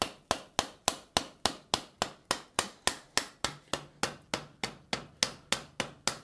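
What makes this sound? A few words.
hammer on anvil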